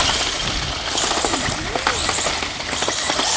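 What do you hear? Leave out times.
Electric RC motocross bike with a brushless motor driven hard over dirt and gravel.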